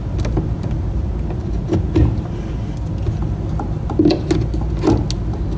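A few short plastic clicks and knocks as a plug-in household gas alarm is handled and pushed into a wall outlet. The sharpest click comes about two seconds in, with two softer knocks near the end.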